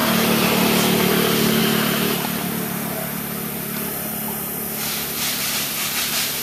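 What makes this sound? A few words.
vehicle engine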